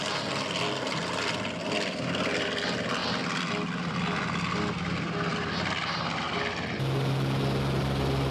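Twin Wright R-2600 radial engines of a B-25 Mitchell bomber running at takeoff power as it climbs out, a loud dense sound. About six and a half seconds in it switches abruptly to a steadier, lower engine drone heard inside the cabin.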